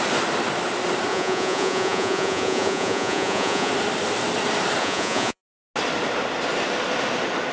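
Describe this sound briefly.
Keihan electric commuter train pulling away from the platform, its motor whine rising in pitch under steady wheel-and-rail noise as it gathers speed.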